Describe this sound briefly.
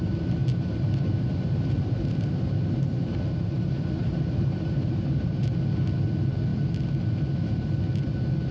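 Boeing 737-700's CFM56 jet engines at takeoff thrust, heard from inside the cabin as the airliner lifts off and climbs: loud, deep, steady engine and airflow noise with a thin steady whine on top.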